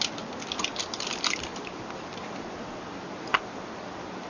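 Utensil digging into sticky rice stuffing in crinkling aluminium foil: a cluster of short crackles and clicks in the first two seconds, then one sharp click about three and a half seconds in.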